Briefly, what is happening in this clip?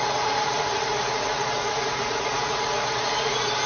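Willis 500VS vertical milling machine running under power: a steady electric-motor hum with a couple of constant tones.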